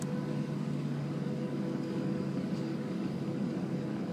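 Boeing 737 cabin noise as the jet taxis onto the runway before takeoff: the engines running steadily at low taxi thrust, an even hum with a couple of faint clicks, one near the start and one near the end.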